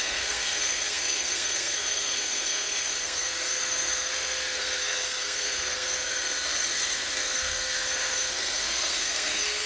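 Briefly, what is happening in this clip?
Handheld mini grinder (rotary cutting tool) running continuously with a steady high whine, cutting away the rear cover of a car headlight reflector housing.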